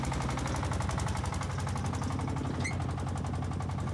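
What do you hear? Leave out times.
Single-cylinder diesel engine of a paddy-field boat tractor running steadily under load, a rapid, even beat of firing strokes.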